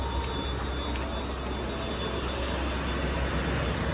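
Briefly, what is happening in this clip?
Steady low rumble of a TRAX light-rail train, heard from inside the car.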